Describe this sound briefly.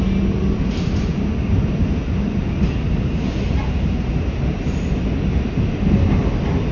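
R46 subway train running along the track: a steady low rumble with a few sharp clicks and rattles.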